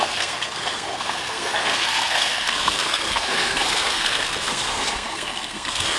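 Shallow lake water sloshing and splashing around a person who sits in it, gets up and wades, a steady watery rush with small splashes.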